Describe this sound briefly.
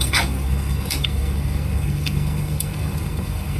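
Thick rendang gravy simmering and bubbling in a pan, with a few light clicks of a metal spoon against the pan.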